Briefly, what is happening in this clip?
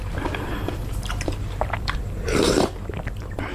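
Close-miked eating sounds: slurping and chewing soft agar jelly balls in milk soup.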